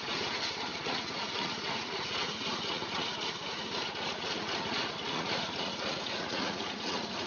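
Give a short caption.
Small petrol engine running a chopper-grinder machine at steady speed while rice husk is fed in and milled, giving a dense, steady crackling noise over the engine.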